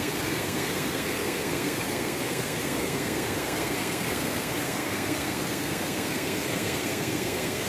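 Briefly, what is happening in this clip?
Steady rushing of a small waterfall and its rocky stream, white water pouring over rock.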